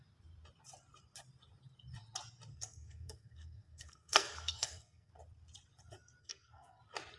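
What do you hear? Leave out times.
Close-up eating sounds: a person chewing and crunching grilled fish and rice with the mouth near the microphone, in irregular wet clicks and smacks.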